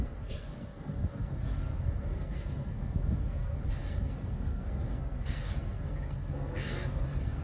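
A crow cawing about six times, spaced a second or so apart, over a steady low rumble from a railcar approaching slowly.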